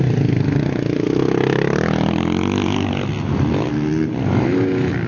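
Motocross bikes racing around a dirt track, their engines revving up and down as riders throttle through jumps and turns, with several bikes heard at once.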